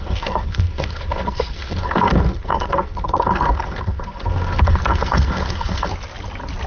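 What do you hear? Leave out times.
Choppy water lapping and slapping against a kayak hull.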